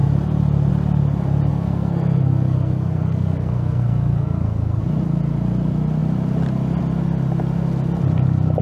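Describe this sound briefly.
Honda CB150R's single-cylinder engine running as the motorcycle is ridden slowly, its pitch stepping up and down with the throttle.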